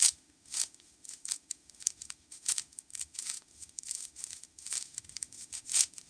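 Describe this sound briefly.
A 5x5 Rubik's cube being scrambled by hand.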